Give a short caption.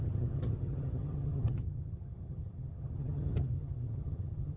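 Steady low rumble of road and engine noise from a car cruising on a highway, heard from inside the cabin.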